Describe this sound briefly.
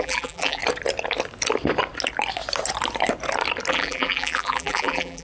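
Close-miked mouth sounds of someone chewing soft, sticky food: continuous irregular wet smacks and clicks.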